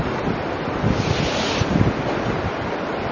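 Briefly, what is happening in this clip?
Sea surf and wind on the microphone.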